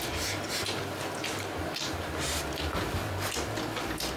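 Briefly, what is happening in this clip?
Close-up mukbang eating sounds: chewing of bean-sprout bulgogi and perilla-leaf wraps.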